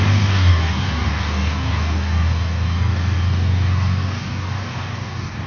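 Garbage truck engine running with a steady low drone as the truck pulls away down the street, fading over the last second or two.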